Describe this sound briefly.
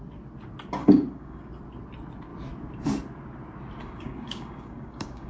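Close-miked mouth sounds of eating mussels: a few wet smacks, slurps and lip clicks at irregular intervals.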